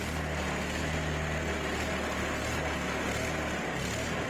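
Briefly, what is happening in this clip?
A 212cc Predator single-cylinder small engine running on a homemade belt-drive buggy.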